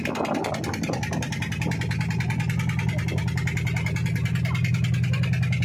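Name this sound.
boat engine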